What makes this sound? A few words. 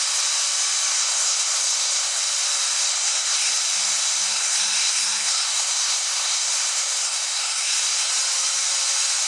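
electric motor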